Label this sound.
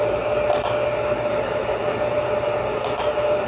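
computer mouse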